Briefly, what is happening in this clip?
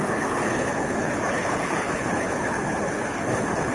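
Steady rushing airflow over a wing-mounted camera on an RC Optima XL glider in flight, with a faint wavering whistle.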